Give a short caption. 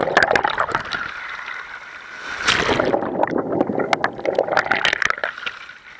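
Small sea waves surging over a partly submerged camera in the pebbly shallows.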